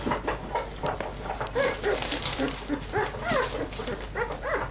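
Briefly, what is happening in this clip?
A litter of flat-coated retriever puppies whimpering and squeaking.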